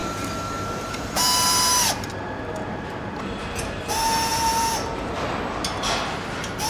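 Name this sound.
nutrunner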